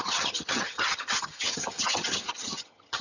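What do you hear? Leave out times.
Plastic trigger bar clamps clicking and knocking as they are squeezed tight onto a glued-up wooden board: a run of separate sharp clicks.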